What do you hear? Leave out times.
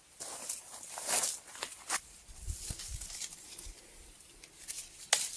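Leaves and twigs of an apple tree rustling in several short, irregular bursts as apples are handled and picked by hand.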